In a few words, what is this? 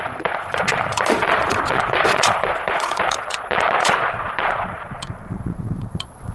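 machine gun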